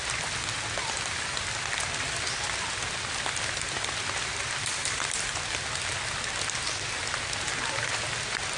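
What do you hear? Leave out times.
Steady rain falling on the leaves of the tree canopy, an even hiss with scattered sharper ticks of single drops striking close by.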